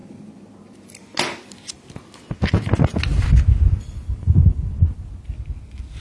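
Handling noise of a paper sheet being moved about: short rustles and irregular dull low thumps, starting after a quiet first second.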